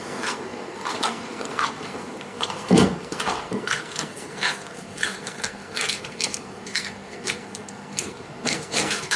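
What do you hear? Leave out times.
A large lizard biting down on a whole egg held in its jaws.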